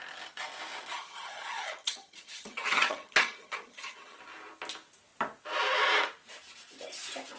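Felt-tip marker tips rubbing and scratching across paper in repeated strokes, the loudest about two and a half and five and a half seconds in, with a few sharp clicks and knocks of markers being picked up and set down on the table.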